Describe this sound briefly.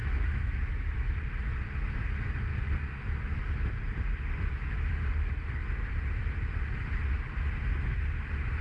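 Motorcycle cruising at a steady speed: constant wind buffeting on the microphone over engine and road noise, with no change in speed.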